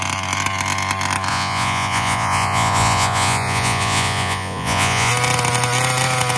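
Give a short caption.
Meyer-ported Rovan 32cc two-stroke RC engine with a Taylor RC side pipe and Roostertail 990 carburettor.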